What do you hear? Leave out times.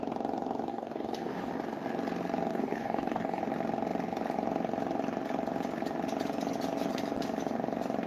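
Several small electric desk fans running together: a steady motor hum and whir of plastic blades.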